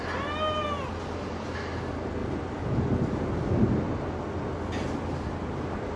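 Concrete and debris crumbling and falling from a demolished building wall, a loud rumble of rubble coming down about three seconds in, over the steady drone of the demolition crane's engine. Near the start a brief high squeal rises and falls in pitch.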